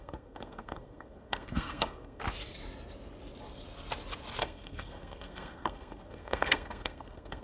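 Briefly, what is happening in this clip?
Paper being folded and creased by hand to set a paper airplane's wing folds: faint, irregular rustling, scraping and crisp little snaps of the paper.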